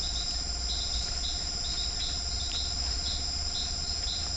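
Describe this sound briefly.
Night insects, crickets among them, chirring.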